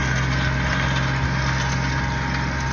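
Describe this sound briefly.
John Deere 2320 compact tractor's three-cylinder diesel engine running steadily as it drives across the lawn towing a plug aerator.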